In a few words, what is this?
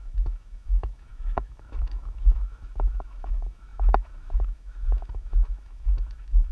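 footsteps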